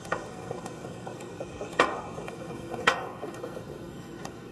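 Ratcheting service valve wrench clicking in a few sharp strokes, about a second apart, as the liquid-line service valve on an AC condensing unit is opened to release the stored refrigerant into the evacuated lines and coil.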